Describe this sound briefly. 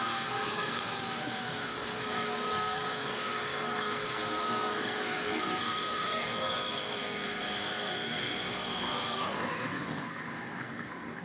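Blade mSR micro RC helicopter in flight: a steady high whine from its small electric motors and carbon fiber main rotor blades, wavering slightly in pitch.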